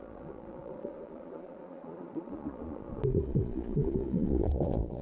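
Muffled underwater sound picked up by a camera held under the sea: low rumbling water movement, then from about three seconds in a run of louder, irregular low thumps as the camera is moved in among the stones.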